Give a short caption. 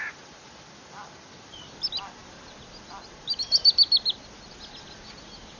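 Wood sandpiper calls and flight calls. First come five evenly spaced mid-pitched call notes.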